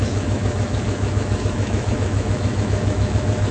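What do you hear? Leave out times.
Panasonic NA-FD10X1HRM top-load inverter washing machine in its spin cycle, the tub spinning steadily with a low rumble.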